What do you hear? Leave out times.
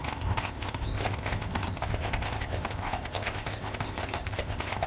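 Many horses walking on stone paving, their hooves clip-clopping in a dense, overlapping patter.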